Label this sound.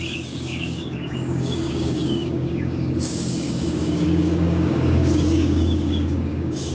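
bulbul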